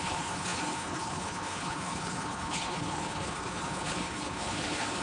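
Scragger-RS2 scragg mill sawing aspen logs, its sawing motor driving two saw spindles: a steady high whine over a loud hiss, with a few sharp knocks. The hiss eases near the end while the whine carries on.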